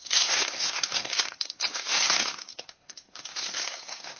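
A paper burger wrapper crinkling and rustling as it is unfolded by hand. The rustle comes in bursts, is loudest in the first half, pauses briefly about three seconds in, then goes on more softly.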